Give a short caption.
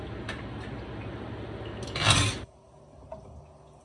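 Kitchen cooking sounds.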